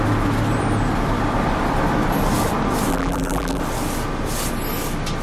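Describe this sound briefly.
A steady low background hum.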